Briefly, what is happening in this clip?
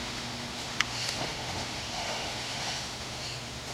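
Swimming pool water splashing and running steadily, over a low steady hum.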